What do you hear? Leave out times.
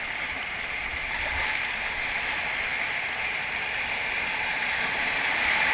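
Whitewater rapid rushing around an inflatable kayak.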